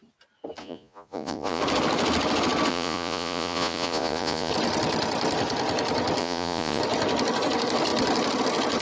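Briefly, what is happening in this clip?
Domestic sewing machine free-motion stitching with the feed dogs lowered, the fabric moved by hand.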